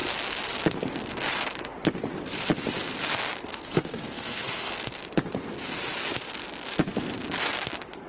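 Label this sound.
fireworks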